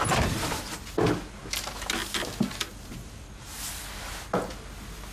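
A door and footsteps in a small room: a handful of separate knocks and thumps, the sharpest about a second in.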